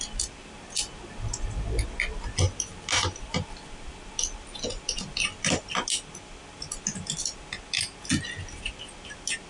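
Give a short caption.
Scattered small clicks and taps of tweezers and small tools against the plastic and metal internals of an opened smartphone as it is taken apart.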